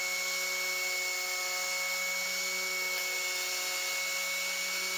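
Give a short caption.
Small hand-held electric power tool running steadily at one constant speed while it is worked along a car's chrome window trim. Its motor gives a high whine over a lower hum.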